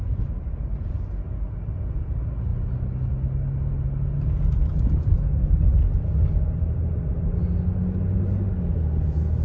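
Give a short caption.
Mercedes GLS 400d's 3.0-litre inline-six diesel heard from inside the cabin. It hums quietly at a standstill.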